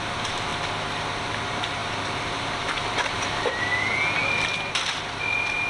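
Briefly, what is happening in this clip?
Steady running noise of fire-scene equipment, with scattered knocks and cracks of burnt debris being pulled apart.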